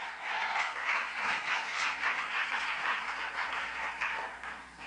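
Congregation applauding: dense clapping that swells within the first second, holds, and dies away just before the end.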